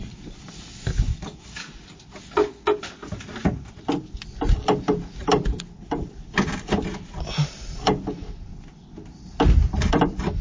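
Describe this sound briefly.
Irregular clanks, knocks and scrapes of metal suspension parts and tools being handled under a car.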